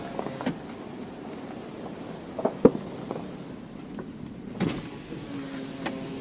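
Car driving slowly over a rough dirt road, heard from inside the cabin: a low engine hum over the noise of the tyres, with a few sharp knocks from the body and suspension.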